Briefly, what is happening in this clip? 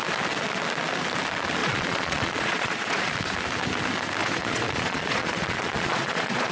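Steady rain falling: an even hiss made up of many fine ticks of drops, at a constant level.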